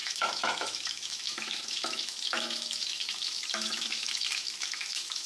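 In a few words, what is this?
frying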